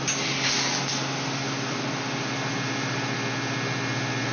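TIG welder humming steadily as the arc burns on a socket joint, with a brief high-pitched hiss about a third of a second in, lasting under a second, as the arc is struck.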